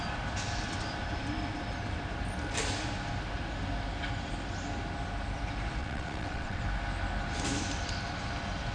Soundscapes > Urban
amb city suburb activities kengwai cct
Atmosphere of Saint-Ouen, in the Paris region near a postal sorting center. Recorded with a Zoom H1n and two Earsight Standard microphones (Immersive Soundscapes), low-cut at 80 Hz. 11/08/2025 – 9:00 AM
Ambiant, City, Ambiance, Urban, Paris